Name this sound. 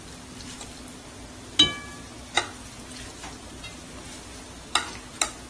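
dishes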